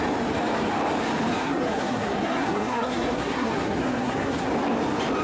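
Rajdhani Express LHB passenger coaches rolling past along a station platform: a steady running noise of the wheels on the rails.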